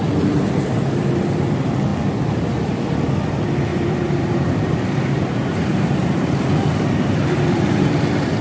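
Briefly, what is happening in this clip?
Steady street traffic noise: a low rumble of idling and passing vehicle engines, with faint engine hum coming and going and a steady high hiss.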